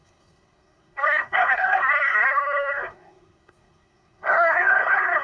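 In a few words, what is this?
rooster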